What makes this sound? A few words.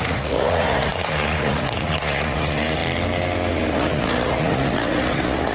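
motorcycle engine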